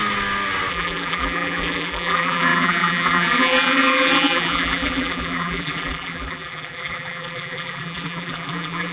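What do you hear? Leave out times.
2012 Arctic Cat XF 800 snowmobile's two-stroke twin engine, breathing through a Sno Stuff aftermarket high-performance silencer, running at part throttle while riding.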